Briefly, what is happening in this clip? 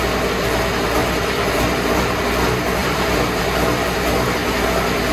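Limited Pro Stock pulling tractor's diesel engine running steadily at idle out of its open exhaust stack, loud and even with no revving.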